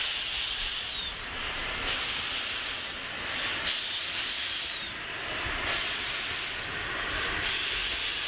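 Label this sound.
steam locomotive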